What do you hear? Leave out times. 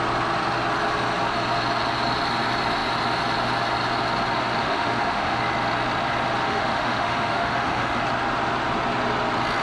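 Milling machine running a carbide face mill across cast iron, taking a light skim cut of about four thousandths: a steady machine sound with the continuous noise of the cut.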